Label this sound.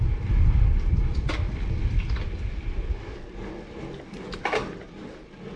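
wind noise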